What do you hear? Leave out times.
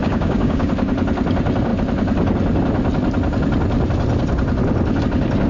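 1958 Lanz Bulldog D2416's 2.6-litre single-cylinder two-stroke hot-bulb diesel running steadily under load, pulling a two-furrow plough through the soil, with a fast, even pop-pop-pop beat.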